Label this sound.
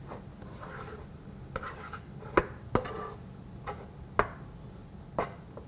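frying pan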